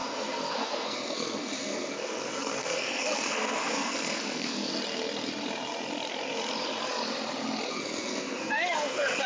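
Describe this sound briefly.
Several quarter midget race cars' small Honda engines running together as the pack laps the oval, a steady drone.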